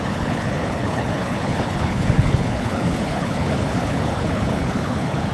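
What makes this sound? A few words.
ocean waves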